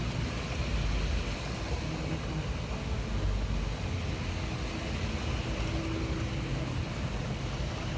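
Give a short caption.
Water-wall fountain: water sheeting down a stone wall and splashing steadily into the pool below.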